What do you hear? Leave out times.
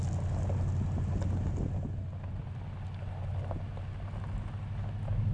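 Pickup truck engine running steadily on a gravel road, with tyre noise and wind across the microphone.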